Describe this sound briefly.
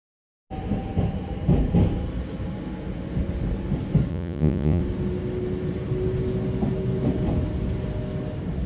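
Local electric train running, heard from inside the carriage: a steady rumble of wheels on rail with scattered clicks from the track.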